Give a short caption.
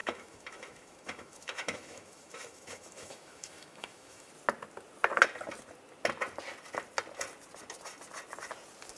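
Scattered light clicks, taps and scrapes of hands working an underbody shield panel into place and starting its bolts by hand.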